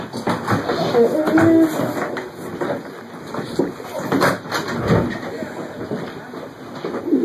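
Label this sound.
voice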